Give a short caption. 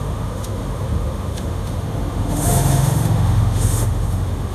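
Eating noodle soup.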